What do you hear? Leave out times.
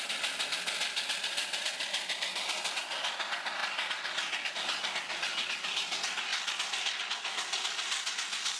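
Darjeeling Himalayan Railway 0-4-0 saddle-tank steam locomotive chuffing steadily. Its exhaust beats come fast and evenly over a hiss of steam.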